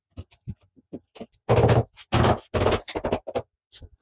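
Laminate floor planks being fitted and pressed into place by hand: a run of short knocks and clicks, with a few longer rubbing sounds from about halfway through.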